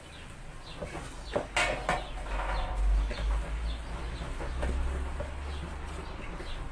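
Hands kneading soft dough in a plastic bowl: repeated short squelches and soft knocks against the bowl, with a louder, squeakier patch about a second in.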